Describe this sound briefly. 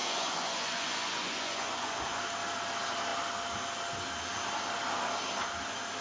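Canister vacuum cleaner running steadily, a constant whine over its rushing suction, as the floor nozzle is worked over carpet.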